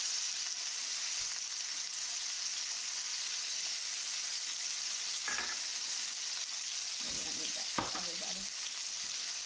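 Ribeye steaks sizzling steadily in hot olive oil and melting butter in a cast iron skillet, with a few light clicks about halfway through.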